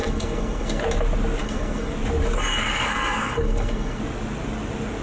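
Hands handling plastic model-kit parts: small clicks and knocks of plastic against plastic, with a short scraping rustle about two and a half seconds in.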